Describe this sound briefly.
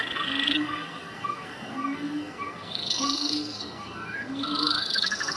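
Chorus of frogs calling.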